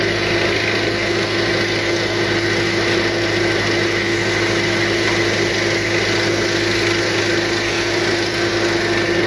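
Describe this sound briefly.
Heavy-equipment engine running steadily at a constant note.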